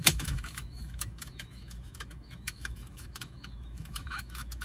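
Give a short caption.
Plastic trim tool prying at the clips of a BMW F30 AC/radio control panel: scattered clicks, scrapes and rattles of plastic on plastic.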